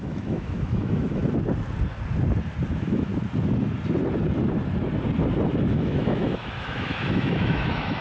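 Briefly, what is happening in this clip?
Twin-engine jet on landing approach passing low overhead.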